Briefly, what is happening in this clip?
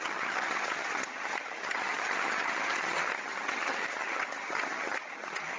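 Audience applauding: many hands clapping steadily, with a few louder single claps standing out close by.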